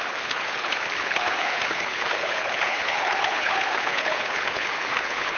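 Audience applauding in a hall, a dense steady clapping that swells a little in the first second and then holds.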